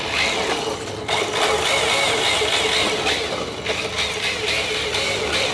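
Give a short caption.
1/10-scale RC drift car's small electric motor whining as the car drives and slides.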